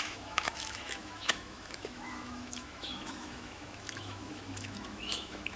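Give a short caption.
Eating homemade ice cream from a small plastic cup with a metal spoon: scattered small clicks, scrapes and crackles of spoon and mouth.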